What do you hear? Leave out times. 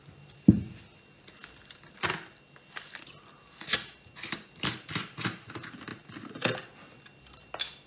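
Gloved hands handling kitchen things on a cloth-covered table.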